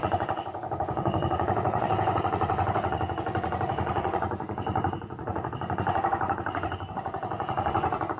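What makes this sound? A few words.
boat engine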